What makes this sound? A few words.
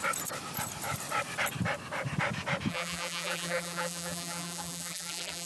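dog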